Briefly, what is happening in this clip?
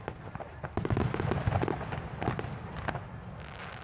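Fireworks display: aerial shells bursting and crackling in rapid strings of sharp bangs.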